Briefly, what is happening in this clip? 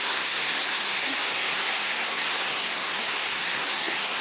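Steady rush of running water.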